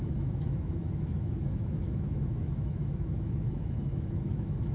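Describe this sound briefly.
Steady, low-pitched cabin noise of an airliner's jet engines and rushing air on final approach, heard inside the passenger cabin.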